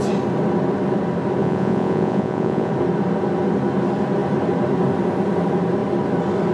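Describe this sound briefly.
Played-back recording of two industrial fans used as white noise: a loud, steady drone with several steady hum tones in it.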